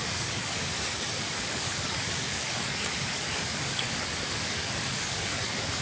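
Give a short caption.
Steady, even hiss of background noise, with a few brief faint clicks.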